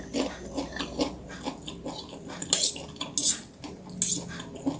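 Someone chewing a mouthful of fried noodles in soft, rapid bites. Partway through, a metal fork and spoon scrape and clink against a ceramic plate three times.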